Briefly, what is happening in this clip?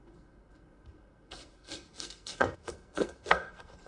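A knife cutting watermelon on a wooden cutting board: scattered knocks and scrapes of the blade through the rind and onto the board.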